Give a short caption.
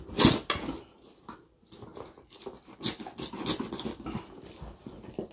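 Folding pocket knife slicing through duct tape and cardboard on a parcel box, in irregular scratchy cutting strokes with tearing of cardboard.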